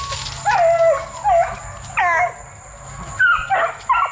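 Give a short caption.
Young Plott Tan hounds (Plott hound crossed with black and tan coonhound) barking: nine short barks, each falling in pitch, in three quick groups of three.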